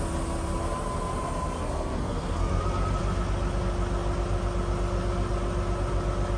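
Volvo A40E articulated dump truck's diesel engine running with a steady whine while the dump body is raised hydraulically. About two seconds in, the engine speeds up, getting louder and deeper, and the whine steps up in pitch.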